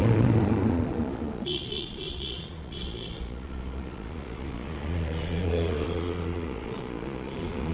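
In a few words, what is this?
road traffic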